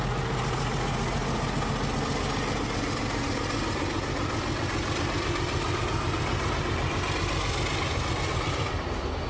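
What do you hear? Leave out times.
ALCO DL500C diesel-electric locomotive's V12 engine running as it pulls away.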